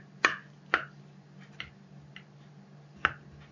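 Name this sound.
knife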